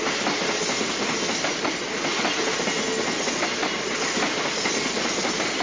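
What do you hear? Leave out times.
A freight train of container wagons hauled by a Class 90 electric locomotive passing, its wheels going clickety-clack over the rail joints.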